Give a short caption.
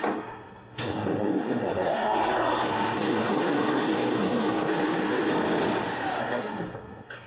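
Cazeneuve HB 575 geared-head engine lathe running under power.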